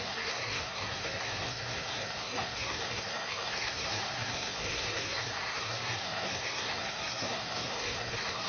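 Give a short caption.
Water from a small cascade spilling down a bank into a pond: a steady splashing rush of running water.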